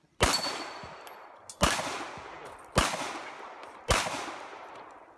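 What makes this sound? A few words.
handgun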